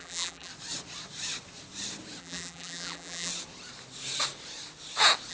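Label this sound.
fishing pole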